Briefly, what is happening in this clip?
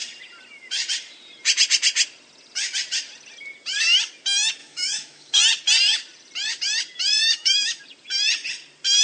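Black-billed magpie (American magpie, Pica hudsonia) calling in bouts of chatter.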